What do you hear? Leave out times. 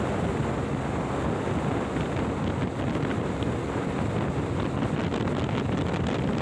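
Wind rushing loudly over the microphone, with a motorcycle engine running underneath at a steady cruising speed of around 110–118 km/h.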